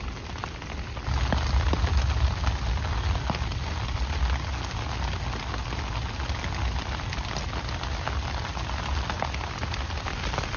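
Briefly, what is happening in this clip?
Steady rain falling and pattering on surfaces, with single drops now and then ticking sharply above the wash.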